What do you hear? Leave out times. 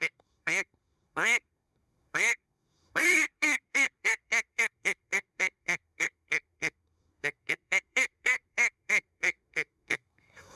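Mallard-hen-style duck quacking.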